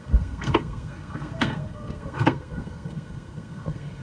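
VCR tape mechanism clicking as it loads and engages the tape to play: four faint, irregularly spaced clicks, with a faint motor whine that falls slightly in pitch in the middle.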